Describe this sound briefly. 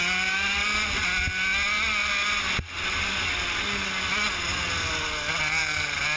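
Honda CR80 single-cylinder two-stroke engine of a shifter kart at race pace, heard from on board. Its pitch climbs and falls again and again as the revs build and drop through the corners, with a few brief drops in the sound.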